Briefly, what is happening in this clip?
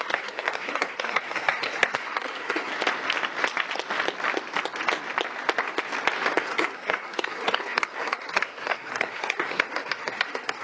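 Audience applauding: many hands clapping in a dense, sustained patter.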